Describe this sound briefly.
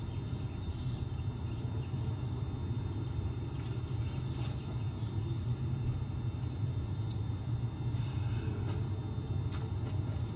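A steady low rumble, with a few faint clicks and knocks scattered through it.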